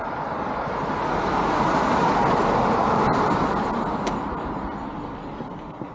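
A car passing by on the street: the engine and tyre noise grows, is loudest about three seconds in, then fades away.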